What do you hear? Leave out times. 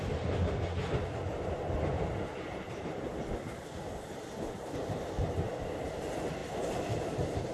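Train in motion, heard from aboard: a steady running rumble with wheels clicking over rail joints.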